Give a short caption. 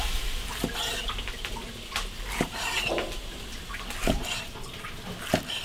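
Kitchen knife slicing part-cooked fatty pork into small pieces on a cutting board.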